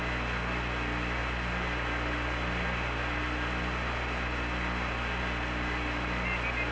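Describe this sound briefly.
Air-to-ground radio channel open with no one talking: a steady electrical hum and hiss.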